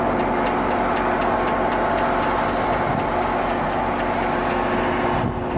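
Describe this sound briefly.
MBTA commuter train's passenger coaches rolling past close by as the train pulls out: a steady rush of wheels on rail with a low hum under it and a fast run of clicks.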